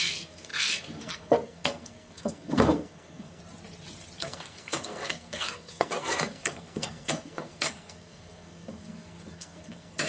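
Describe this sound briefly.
Flat steel spatula scraping and stirring ground coconut, ginger and garlic masala in hot oil in a metal kadhai, in irregular strokes of metal on metal, with the masala sizzling lightly in the oil.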